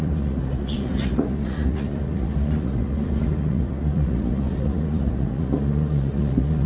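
Cabin noise inside a class 710 Aventra electric multiple unit under way: a steady low hum over continuous running rumble, with a few faint clicks and rattles between one and two seconds in.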